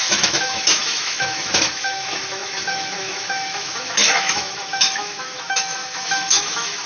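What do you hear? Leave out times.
Lamb karahi sizzling in a frying pan as a metal spatula stirs it.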